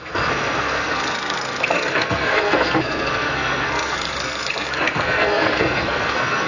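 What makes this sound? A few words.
lathe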